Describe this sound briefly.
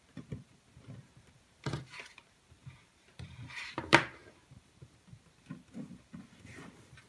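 Scattered handling noises from working a twisted rope ring with a hot glue gun on a table.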